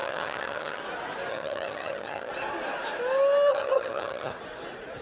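A theatre audience laughing, the laughter thinning out after about three seconds, when a single voice breaks in briefly.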